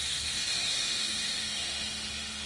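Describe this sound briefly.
Steam locomotive moving slowly.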